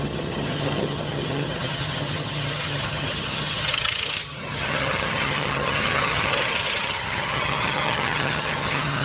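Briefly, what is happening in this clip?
Power rail saw cutting through a steel rail: a continuous grinding rasp over a steady engine hum.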